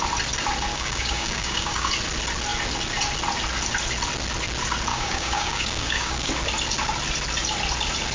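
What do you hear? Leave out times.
Water dripping and trickling: a steady low hiss with many small, irregular plinks.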